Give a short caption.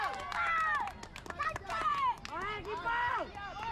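Several voices shouting and calling out over one another.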